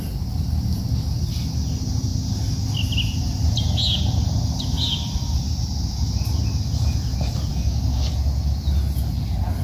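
Outdoor ambience: a steady high insect drone, with a few short bird chirps about two and a half to four and a half seconds in, over a constant low rumble.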